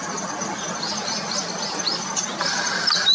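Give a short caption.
Male meadow bunting singing.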